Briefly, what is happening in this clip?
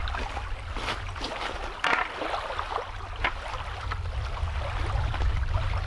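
Lake water sloshing and splashing against a pebble shore, with scattered short clicks and knocks.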